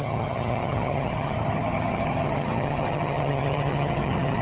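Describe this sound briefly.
Tractor-trailer passing on the highway.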